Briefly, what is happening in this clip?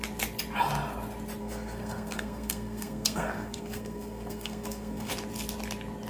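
Plastic freeze-pop sleeve crinkling as it is squeezed and eaten, with scattered small clicks and a few soft rustles, over a steady low hum.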